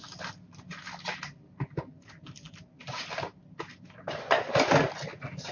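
Hands opening a cardboard hockey-card box and pulling out its stack of packs: a run of short rustles, scrapes and taps, loudest about two-thirds of the way through as the packs are lifted out and set down.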